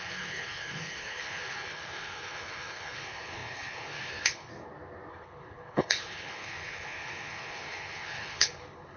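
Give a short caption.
Cordless electric pet clipper trimming a puppy's face fur, running with a steady whirr. It is switched off and back on several times, each time with a sharp click of the switch.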